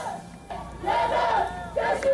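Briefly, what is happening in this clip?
Crowd cheering and shouting, many voices overlapping.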